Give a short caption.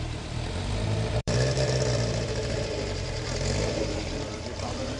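Alpine Renault A110's rear-mounted four-cylinder engine running as the car drives slowly around a car park.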